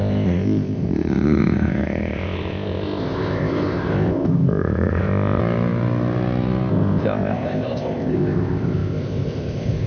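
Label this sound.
motorcycle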